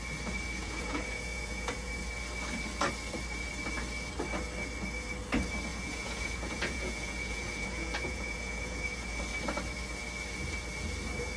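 Open dialysis machine running: a steady thin high whine over a low hum, with a handful of sharp clicks and taps scattered through.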